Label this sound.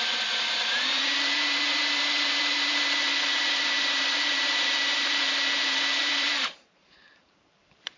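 drill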